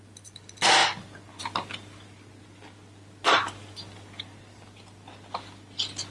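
Rayher handheld hole-punch pliers punching two holes through a laminated paper card: two sharp snaps about two and a half seconds apart, with lighter clicks of the punch and rustling of the card between and after.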